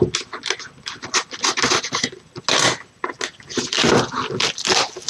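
Packaging on a cardboard hobby box of hockey cards being torn and worked open by hand: irregular crinkling, scratching and tearing rustles, with louder rips about 2.5, 3.5 and 4.5 seconds in.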